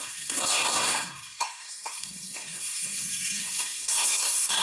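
A stainless-steel pot lid clatters and rings as it is lifted off the kadai. Stuffed whole eggplants then sizzle quietly in the oil, and there is another metal clatter about four seconds in.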